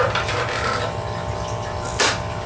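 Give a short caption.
Aquarium air pump humming steadily while the air stone's bubble curtain rises and bubbles. A few short sharp splashes break through.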